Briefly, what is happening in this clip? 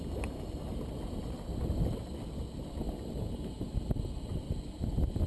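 Wind buffeting the microphone: a loud, uneven low rumble with no clear engine tone.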